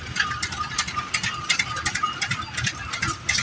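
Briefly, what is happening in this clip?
Wind buffeting the microphone, with an irregular crackle of sharp clicks running through it, typical of the faulty recording the uploader apologises for.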